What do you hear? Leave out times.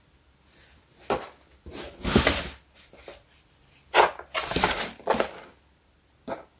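A cat shifting about in a cardboard box: irregular scrapes and rustles of its fur and paws against the cardboard, coming in short bursts with brief pauses.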